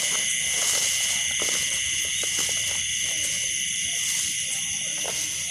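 Steady night chorus of insects, a constant high-pitched trilling in several bands, with light rustling of footsteps through grass.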